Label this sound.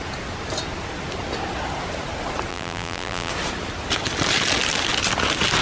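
plastic bag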